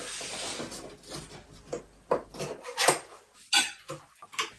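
Piano cabinet parts being handled and fitted back in place: about a second of scraping, then a few sharp knocks and clicks.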